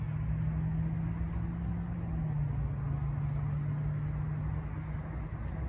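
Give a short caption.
Idling car engine giving a steady low hum.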